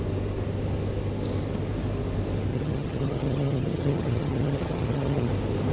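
Outdoor traffic ambience: a steady low engine hum under an even background noise.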